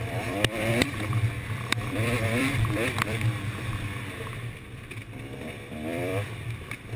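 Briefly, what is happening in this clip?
Off-road KTM dirt bike engine heard from the rider's helmet, revving up and down over and over as the throttle is worked along a tight, twisting trail, with a few sharp knocks from the bike over bumps.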